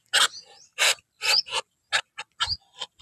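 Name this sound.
muscovy duck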